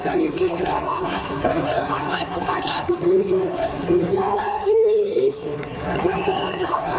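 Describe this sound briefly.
Steady babble of many voices from a large crowd of spectators, with speech running through it.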